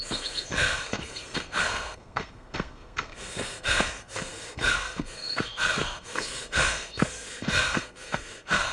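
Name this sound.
breathing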